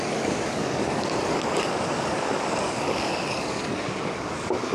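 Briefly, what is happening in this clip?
Small waves washing steadily onto a sand beach, with wind on the microphone.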